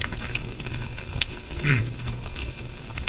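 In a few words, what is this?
deer antlers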